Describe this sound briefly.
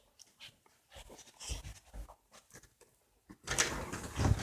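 Handling noise from a hand-held phone being carried: scattered light knocks and clicks.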